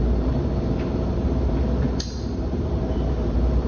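Room tone: a steady low hum, with a single short click about two seconds in.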